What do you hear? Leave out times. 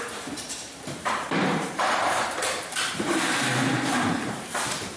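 Boccia balls rolling across a wooden gym floor and knocking softly into other balls. Sharp knocks and a scraping clatter follow later as the boccia ramp is handled and moved.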